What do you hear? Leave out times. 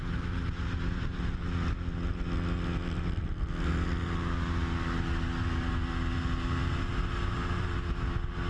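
Onboard sound of a Bajaj Pulsar 200's stock single-cylinder four-stroke engine with an aftermarket exhaust, run hard at racing revs, its pitch rising and falling as the rider works through the gears and corners, over a steady rush of wind noise.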